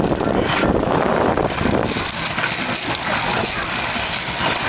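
Mercury 225 outboard motor running steadily at low speed.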